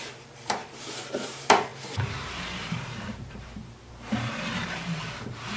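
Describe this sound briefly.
Wooden drawers of a pine chuck box sliding out and in, wood rubbing on wood, with sharp knocks and clicks as the drawers and the fold-down lid are handled.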